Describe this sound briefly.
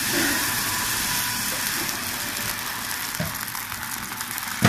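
Thin water-and-oil tuile batter sizzling steadily in a hot non-stick frying pan, its water boiling off in bubbles as the lacy wafer sets. A few short knocks.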